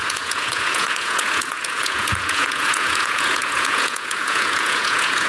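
Audience applauding: dense, irregular hand claps that swell over the first seconds, hold steady, then thin out near the end.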